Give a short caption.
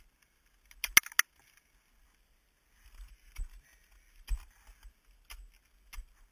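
Ice axe picks and crampons striking and scraping on snow-crusted ice during a climb, with climbing gear clinking.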